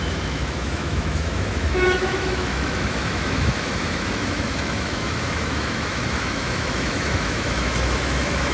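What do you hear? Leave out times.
Buses and traffic running in the street.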